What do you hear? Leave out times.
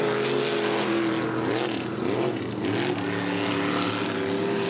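Mud-racing trucks' engines at full throttle down a dirt track, a loud steady engine note that slowly falls in pitch as they pull away.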